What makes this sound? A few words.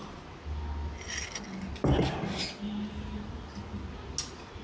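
mug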